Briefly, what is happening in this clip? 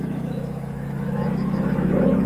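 Noorduyn AT-16 Harvard's nine-cylinder Pratt & Whitney R-1340 Wasp radial engine and propeller droning as the aircraft flies overhead. The drone is steady.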